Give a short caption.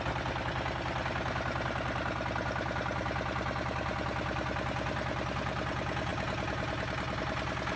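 Small fishing boat's engine running steadily under way, with a fast, even chugging beat.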